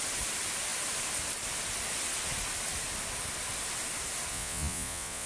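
Heavy rain falling steadily, a dense even hiss, with a brief low buffet of wind on the phone's microphone about four and a half seconds in.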